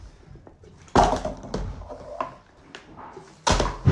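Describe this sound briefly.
A part-filled plastic water bottle flipped over and over, thudding down on a wooden table and knocking against a plastic cup.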